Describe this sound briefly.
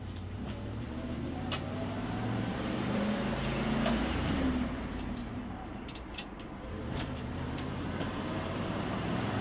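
1979 Ford F150 pickup heard from inside the cab on the move.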